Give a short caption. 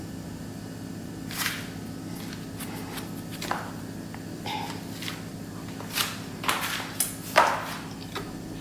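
Fingers pressing and breaking a slice of moist banana loaf: scattered soft crumbly crackles and squishes over a steady low hum.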